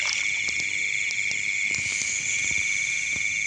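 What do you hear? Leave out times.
Night chorus of frogs and insects: a steady high trilling.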